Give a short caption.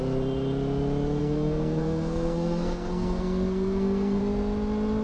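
Motorcycle engine, running low in slow traffic.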